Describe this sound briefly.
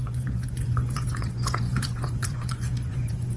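A dog eating soft minced food from a stainless steel bowl.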